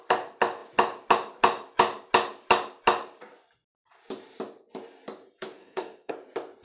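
A tin of Copenhagen Wintergreen dip being packed: its metal lid is struck again and again with a flick of the wrist, sharp taps about three a second. The taps stop briefly near the middle, then go on softer at the same pace.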